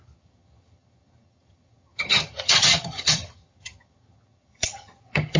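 Stiff crinoline mesh crackling and rustling as it is handled for about a second and a half, then a few sharp clicks of small scissors snipping the sewing thread near the end.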